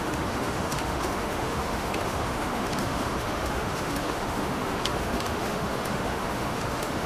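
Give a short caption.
Steady rain played as sleep noise: an even, continuous hiss with scattered sharp ticks of individual drops.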